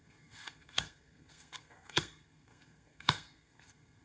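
Magic: The Gathering trading cards being flipped through one at a time, each card snapping against the stack. The result is four sharp clicks about a second apart, with fainter ones in between.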